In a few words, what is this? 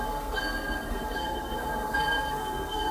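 railroad bell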